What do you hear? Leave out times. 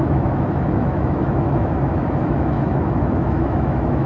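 Steady cabin noise of a Boeing 737 MAX 8 in flight: the constant hum of its CFM LEAP-1B engine and the rush of air past the fuselage, heard from a window seat beside the engine.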